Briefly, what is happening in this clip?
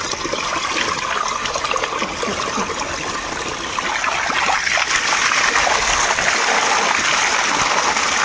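Ducks quacking in quick runs of calls.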